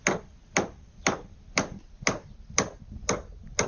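A steady series of sharp taps or knocks, about two a second, evenly spaced and ringing briefly.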